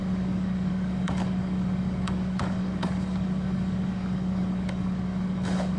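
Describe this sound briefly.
Mack LE garbage truck's diesel engine idling with a steady drone. A few sharp knocks and clatters sound over it as carts of yard waste are tipped into the E-Z Pack rear-loader hopper.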